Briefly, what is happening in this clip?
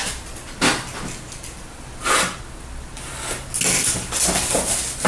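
A 2017-18 Upper Deck Ultimate Hockey cardboard box being handled and opened.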